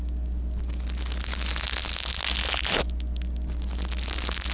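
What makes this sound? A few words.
beads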